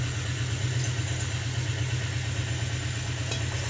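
Steady low machine hum. Near the end comes a light scrape of a wooden spatula spreading oil over a hot non-stick tawa.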